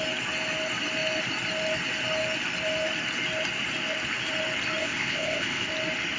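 Water at a rolling boil in a small metal camp pot over a camp stove burner: a steady bubbling and burner rush. A faint pulsing tone repeats about twice a second throughout.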